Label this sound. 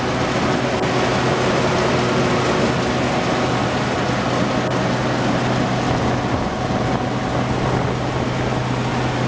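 combine engine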